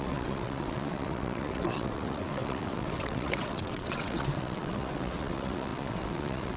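Steady rush of a rocky mountain stream, with a brief cluster of light clicks from about two to four seconds in.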